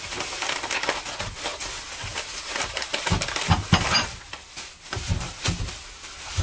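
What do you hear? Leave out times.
Thin plastic bags rustling and crinkling as they are handled and pulled open.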